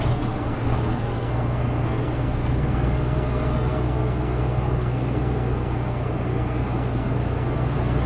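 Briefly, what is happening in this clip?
Mitsubishi KK-MK23HJ bus's diesel engine and road noise heard inside the passenger cabin while driving at a steady pace, as a low steady hum.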